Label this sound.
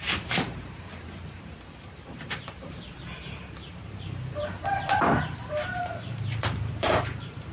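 chicken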